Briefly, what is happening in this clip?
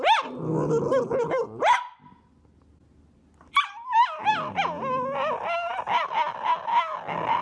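Cavalier King Charles Spaniel vocalising in drawn-out whining howls whose pitch warbles quickly up and down, in four bouts with short pauses between.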